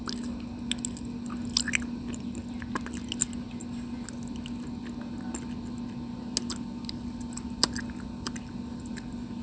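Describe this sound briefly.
Mouth chewing a mouthful of crushed, chalky white stone, with scattered crisp crunches and small wet clicks of the grit between the teeth, over a steady low hum.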